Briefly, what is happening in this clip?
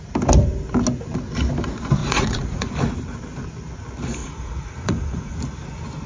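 Handling noise as bundles of control wires are moved and a plastic plug is fitted at an air handler's control board: scattered light clicks and rustles.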